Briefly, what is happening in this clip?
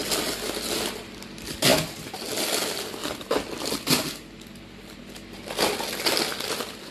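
Paper grocery bag and plastic snack wrappers rustling and crinkling in irregular spells as a hand rummages through the packets and lifts them out, with a few sharp clicks.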